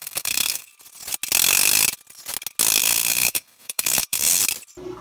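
Body file drawn in repeated rasping strokes across a bare steel fender, each stroke about half a second long with short gaps between them. This is metal finishing, done to show up the high and low spots in the panel. Near the end a longer scrape swells and carries a faint squeal.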